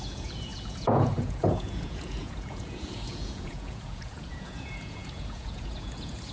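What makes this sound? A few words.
metal ingots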